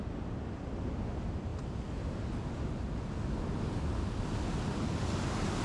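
Ocean swell surging and washing over a coastal rock ledge, with wind buffeting the microphone. A wave comes in louder and hissier from about four seconds in, easing near the end.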